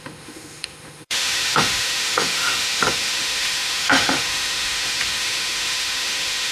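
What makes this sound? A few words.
knocking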